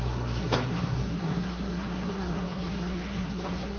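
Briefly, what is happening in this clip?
Aquarium equipment running: a steady low hum from the pump with water trickling and air bubbling from the airstone.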